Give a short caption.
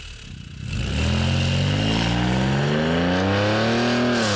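Ford F-150 Raptor's twin-turbo V6 exhaust. First the stock exhaust fades as the truck pulls away.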